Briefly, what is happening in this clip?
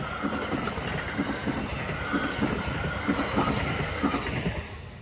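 NJ Transit multilevel passenger coaches rolling past, with a steady rumble and a quick run of wheel knocks.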